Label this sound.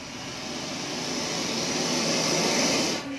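hiss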